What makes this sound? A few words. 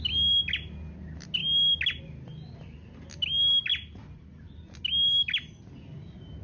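tailorbird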